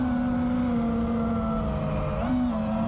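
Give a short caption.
FPV quadcopter's brushless motors and propellers whining, heard loud from the onboard camera over a low wind rumble, the pitch stepping up and down with the throttle.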